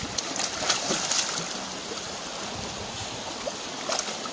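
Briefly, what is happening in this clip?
Shallow rocky stream flowing steadily.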